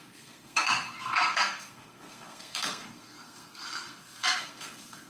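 Plates and cutlery being set down on a marble tabletop: sharp clinks and clatters, several in quick succession in the first two seconds, then a few single clinks.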